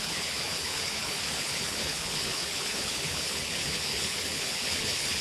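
Waterfall pouring down a rock face: a steady, unbroken rush of falling water.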